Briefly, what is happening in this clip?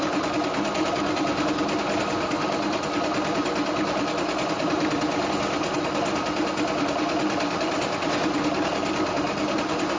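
CNY E960 portable embroidery-sewing machine running steadily in sewing mode, stitching one of its built-in decorative pattern stitches.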